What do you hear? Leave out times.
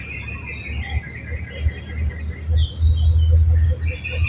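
Tropical swamp-forest ambience: a steady high-pitched drone of insects runs throughout.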